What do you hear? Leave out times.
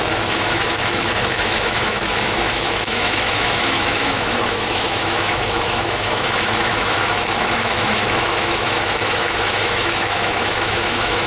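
Chopped okra frying in oil in a non-stick pan, a steady sizzle.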